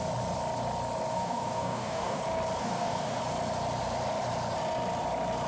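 Benchtop spindle belt sander running with a steady whine while a wooden block is pressed against the moving belt.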